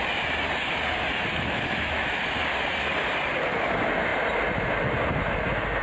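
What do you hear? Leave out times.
A passenger express of Mark 4 coaches passing close at speed: a steady rush and rumble of wheels on rails, with clickety-clack over the rail joints.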